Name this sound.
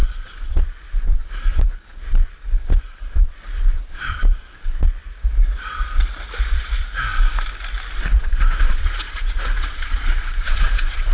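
footsteps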